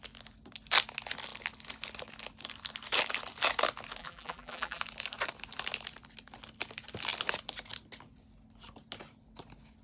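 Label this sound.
booster pack wrapper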